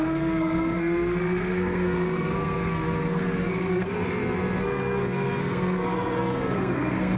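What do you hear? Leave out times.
Sport motorcycle engine held at high revs, its pitch sliding up and down as the throttle changes.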